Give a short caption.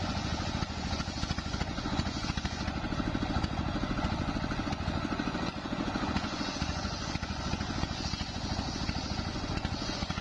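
Homemade table circular saw ripping waru (sea hibiscus) logs into rafters, its blade driven by a belted single-cylinder diesel engine running steadily. The blade's cutting hiss rises and falls in several stretches as the wood is fed through.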